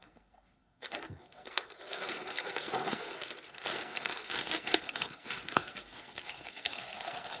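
Tissue paper crinkling and rustling as it is unwrapped and folded back by hand, starting about a second in, with many small crackles.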